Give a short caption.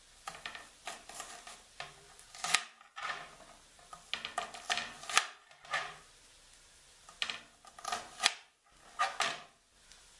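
Chef's knife chopping a yellow onion on a hard cutting board: irregular runs of sharp knocks as the blade cuts through and strikes the board, with short pauses between runs. The knife is not very sharp.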